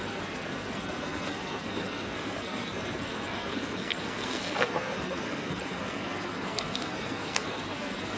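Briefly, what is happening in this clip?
Steady rushing, stream-like water noise, with a faint, fast high chirping repeating over it at intervals.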